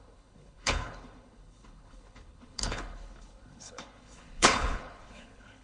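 Three clunks of a distribution board's front cover being pushed into place, about two seconds apart, the last one loudest.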